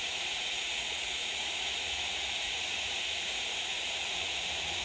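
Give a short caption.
TIG welding arc running an autogenous bead, with no filler rod, on a quarter-inch plate inside corner joint.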